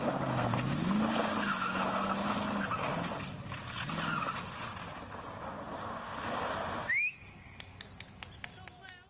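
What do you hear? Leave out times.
Classic car engine revving up and dropping back several times as it is driven hard through tight turns, with tyres skidding and scrabbling on loose gravel.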